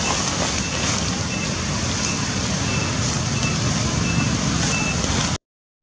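Forest ambience: a steady rushing background noise with a short, high peep repeating about every three-quarters of a second from about a second in. The sound cuts out briefly at the start and again near the end.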